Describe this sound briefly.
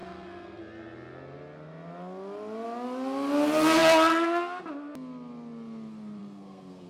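Sportbikes passing one after another, each engine climbing in pitch as it accelerates out of the corner.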